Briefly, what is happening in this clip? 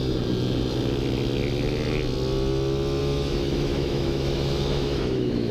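Pit bike engine heard from onboard at speed, its pitch climbing and falling as the throttle is worked.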